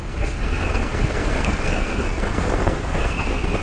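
Motorcycle engine running at road speed, a low steady rumble, with wind buffeting the microphone. A thin high-pitched whine comes in shortly after the start, fades a little past halfway and returns near the end.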